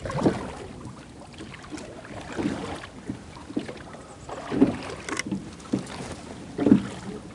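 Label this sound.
boat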